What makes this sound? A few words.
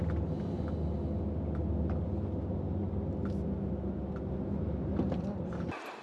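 truck engine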